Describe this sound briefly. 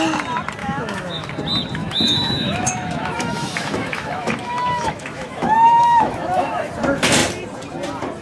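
Voices of players and spectators calling out across a soccer field, none close enough to make out words.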